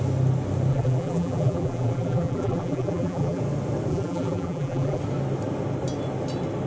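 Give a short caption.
Small electric air blower running steadily, forcing air through a hose into a charcoal forge fire: a continuous rush of air and flame over a low motor hum.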